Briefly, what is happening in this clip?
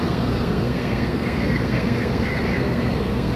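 Steady low drone of container ships passing close by, under birds calling in short bursts.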